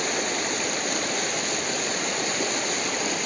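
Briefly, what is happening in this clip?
Steady rushing of a small river's flowing water.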